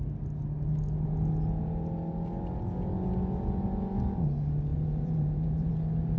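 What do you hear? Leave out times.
Renault Mégane RS Trophy's turbocharged four-cylinder engine pulling hard on track, heard from inside the cabin over tyre and road noise.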